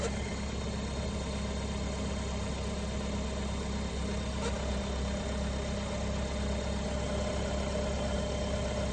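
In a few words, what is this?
vehicle engine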